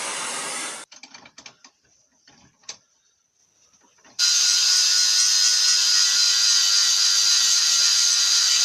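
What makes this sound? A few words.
angle grinder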